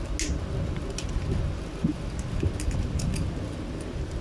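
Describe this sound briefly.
African grey parrot's beak clicking and scraping on a small blue plastic bottle cap held in its foot: scattered sharp little clicks.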